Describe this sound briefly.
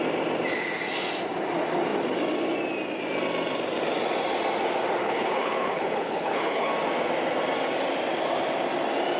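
Sound modules of radio-controlled model trucks playing a diesel truck engine running steadily through their small speakers as a truck drives past.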